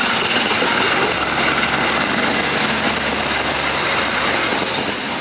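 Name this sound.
train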